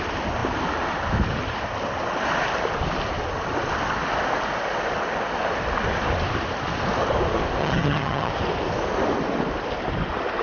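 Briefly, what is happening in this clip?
River rapids rushing and splashing around a whitewater kayak and its paddle, with wind buffeting the microphone in irregular low thumps.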